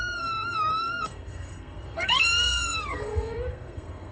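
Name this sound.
cat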